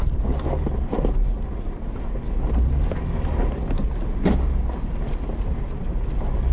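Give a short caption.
A Jeep's engine runs in a steady low rumble as it drives over a rough, rocky dirt trail.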